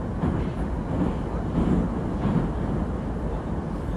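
Moscow Metro train running, heard from inside the moving carriage as a loud, steady low rumble.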